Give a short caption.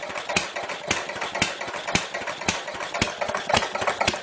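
Clunky old engine idling, with a rapid, even clatter of knocks running steadily through it.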